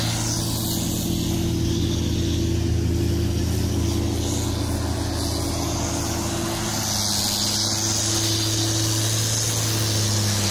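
Doosan wheel loader's diesel engine running steadily as it drives a front-mounted snowblower, a constant low hum with the hiss of thrown snow over it.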